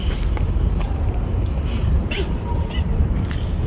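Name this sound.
bird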